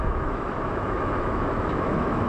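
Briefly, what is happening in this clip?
Steady wind and road noise from riding a Lyric Graffiti e-bike along a street, an even rush with its weight in the low end and no single event standing out.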